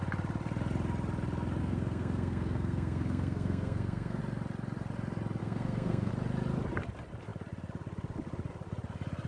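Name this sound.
vehicle engine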